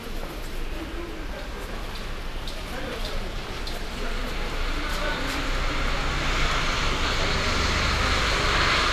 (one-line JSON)
{"title": "Ascolto il tuo cuore, città. I listen to your heart, city. Several chapters **SCROLL DOWN FOR ALL RECORDINGS** - “Outdoor market on Monday in the square at the time of covid19”: Soundwalk", "date": "2020-11-30 12:11:00", "description": "“Outdoor market on Monday in the square at the time of covid19”: Soundwalk\nChapter CXLV of Ascolto il tuo cuore, città. I listen to your heart, city.\nMonday, November 30th 2020. Walking in the outdoor market at Piazza Madama Cristina, district of San Salvario, more then two weeks of new restrictive disposition due to the epidemic of COVID19.\nStart at 00:11 p.m. end at 00:32 p.m. duration of recording 30:49”\nThe entire path is associated with a synchronized GPS track recorded in the (kml, gpx, kmz) files downloadable here:", "latitude": "45.06", "longitude": "7.68", "altitude": "245", "timezone": "Europe/Rome"}